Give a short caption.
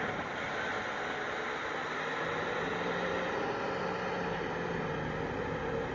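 Kubota M6040SU tractor's diesel engine running steadily under load, pulling a rotary tiller through flooded paddy mud, with the churn of the tiller in the mud and water mixed in.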